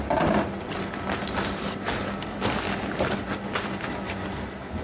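Scattered light clicks and knocks of utensils and trays being handled on stainless steel, with a short rustle about half a second in.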